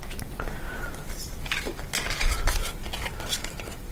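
Light rustling and small clicks of Pokémon trading cards and a plastic card sleeve being handled and laid down on a countertop.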